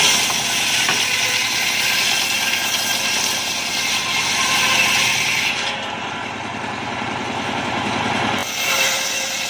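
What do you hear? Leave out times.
Homemade engine-driven circular sawmill running steadily, its large blade ripping mahogany boards. The hiss of the cut swells and fades several times as boards are pushed through and the blade runs free between passes.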